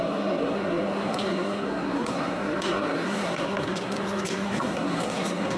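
Electric pressure brake bleeder humming steadily, with several light metallic clicks from about two seconds in as a wrench closes the brake caliper's bleed nipple and the bleed hose is handled.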